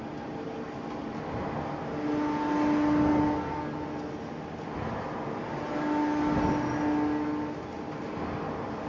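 Large hydraulic open-die forging press and its plant working a red-hot crankshaft billet: a steady industrial hum, with a deep droning tone that swells for about a second and a half twice, some four seconds apart.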